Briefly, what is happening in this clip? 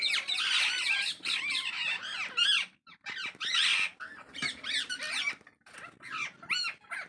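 A flock of rose-ringed parakeets calling.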